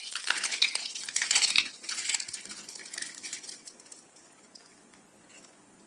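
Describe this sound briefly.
Dry soap and tiny soap balls crumbled and crushed by fingers.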